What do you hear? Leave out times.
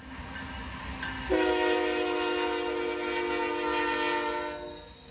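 GE ET44AC diesel-electric locomotives passing.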